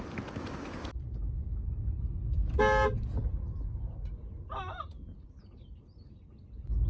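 A car horn honks once, a short half-second blast about three seconds in.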